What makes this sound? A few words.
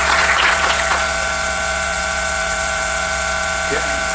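applause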